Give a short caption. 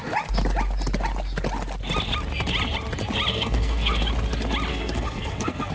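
Zebra barking.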